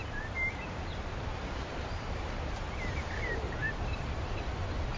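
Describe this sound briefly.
Outdoor shoreline ambience: steady wind rumbling on the microphone, with many short bird chirps scattered throughout.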